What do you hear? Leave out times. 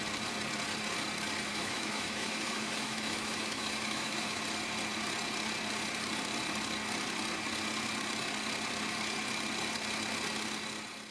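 Motorised line-spooling machine running steadily with a constant whine as it winds braided fishing line onto a spinning reel.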